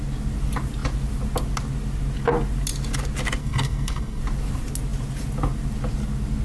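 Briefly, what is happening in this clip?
Small objects being picked up and set down on a tabletop: scattered clicks, taps, light clinks and scrapes.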